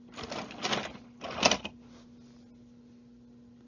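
Toy trains clattering as they are pushed by hand over plastic track: a few short rattles in the first two seconds, the last one the loudest, then only a faint steady hum.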